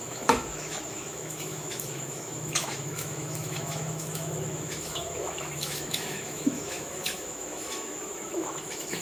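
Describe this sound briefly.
Wet, squishy sounds of syrup-soaked rasgullas being picked up, bitten and chewed, with scattered small clicks and taps.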